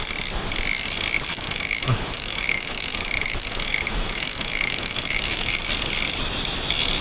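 Insects buzzing in a high, steady chorus that drops out briefly a few times.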